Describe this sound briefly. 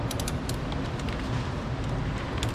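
Hand ratchet wrench clicking as the engine hoist mount bolts on a GM 4.2 L inline-six are loosened, scattered clicks over a steady low hum.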